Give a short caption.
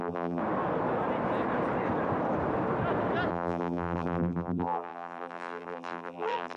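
Outdoor football-pitch sound: players' shouts over a steady rush of noise.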